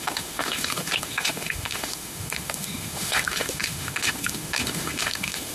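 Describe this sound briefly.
Bulldog puppy pawing at water in a shallow plastic tub.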